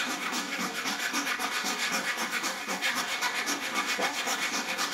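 A coin scraping the scratch-off coating of a paper lottery scratchcard in quick, even back-and-forth strokes.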